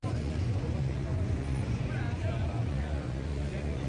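Outdoor city-square ambience: a steady low rumble of street noise with faint, distant voices.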